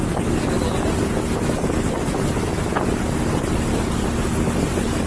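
Motorboat engine running at a steady pitch while under way, with wind buffeting the microphone.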